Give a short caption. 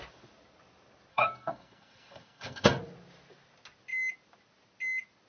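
Oster microwave oven being loaded and set: a few clicks and one loud knock as the bowl goes in and the door shuts.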